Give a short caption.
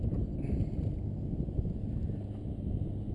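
Low rumbling wind noise on a body-worn camera's microphone.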